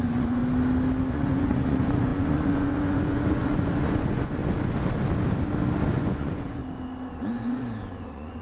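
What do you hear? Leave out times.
Triumph Tiger 800 XCX motorcycle's three-cylinder engine pulling under acceleration, its note slowly rising, with wind rushing over the microphone.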